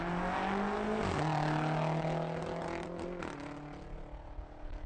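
A BMW X5M's twin-turbo V8 and a BMW M240i xDrive's turbocharged straight-six launching and accelerating hard. The engine note climbs, drops sharply at an upshift about one and a half seconds in and again past three seconds, then fades as the cars pull away.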